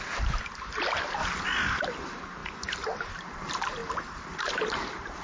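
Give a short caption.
Water sloshing and gurgling around a float tube as it moves along a river, in irregular small splashes and trickles.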